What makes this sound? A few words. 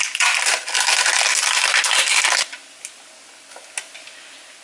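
plastic wrapper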